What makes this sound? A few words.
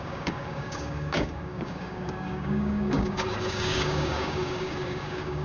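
car door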